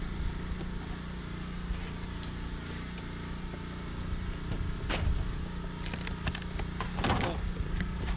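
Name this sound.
beehive handling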